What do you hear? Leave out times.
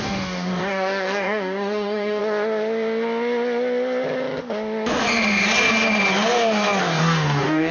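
Peugeot 208 VTi R2 rally car, its naturally aspirated 1.6-litre four-cylinder engine revving hard and changing gear, the note rising and falling as it brakes for and accelerates out of tight bends.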